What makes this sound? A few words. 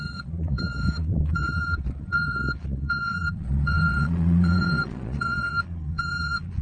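SUV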